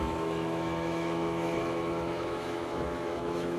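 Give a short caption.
A motorboat engine running steadily as a small boat crosses the water, a constant even drone.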